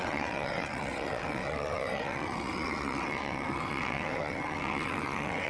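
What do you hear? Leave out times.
Gas torch flame making a steady rushing noise while heating a heat-shrink power cable termination.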